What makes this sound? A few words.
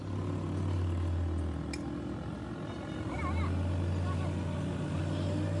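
diesel engine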